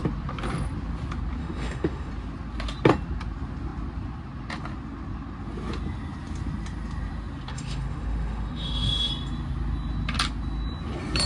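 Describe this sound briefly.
Scattered metallic clicks and knocks of hand tools and parts as a petrol chainsaw is dismantled.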